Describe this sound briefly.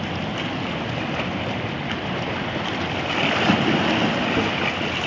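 Shallow sea water washing and lapping around rocks: a steady rush of small waves.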